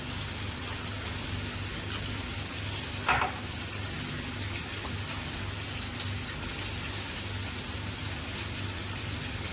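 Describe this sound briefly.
Chicken drumsticks and french fries deep-frying in hot oil: a steady sizzle, broken by a few sharp clicks and knocks.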